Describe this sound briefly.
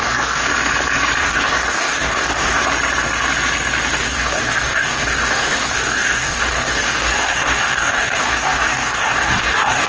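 Breaded chicken wings frying in olive oil in a pan, a steady sizzle and crackle, with a few brief louder clicks.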